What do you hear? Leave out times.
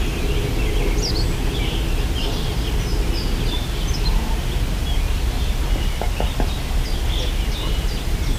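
Small birds chirping and singing, many short calls scattered throughout, over a steady low rumble of outdoor background noise.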